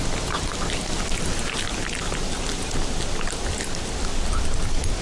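A small long-haired dog eating scraps of trout off a wooden board, chewing with irregular soft clicks and ticks.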